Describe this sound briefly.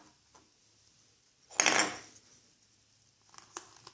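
Parts of a quick-disconnect hose fitting handled by hand.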